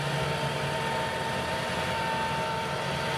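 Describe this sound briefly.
Palesse GS12 combine harvester at work.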